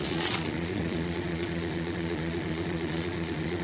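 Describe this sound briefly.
Concrete mixer truck running steadily, its engine and turning drum making a constant drone.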